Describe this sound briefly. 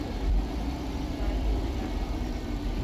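Cabin sound of a Mercedes-Benz Conecto G articulated city bus under way: its 12-litre OM 457 LA diesel engine running steadily with drivetrain and road rumble.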